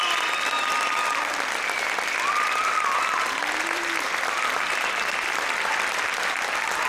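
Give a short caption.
Audience applauding steadily after a ballet performance ends.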